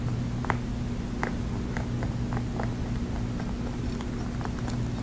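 A rabbit eating oats from a plate: faint, irregular clicking and crunching of chewing and nibbling, over a steady low hum.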